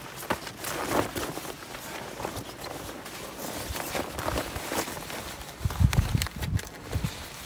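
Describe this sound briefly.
Military-surplus camouflage poncho being pulled from its stuff bag, unfolded, shaken out and drawn on over the head: irregular rustling and crinkling of the waterproof fabric, louder in bursts, with occasional low rumbles.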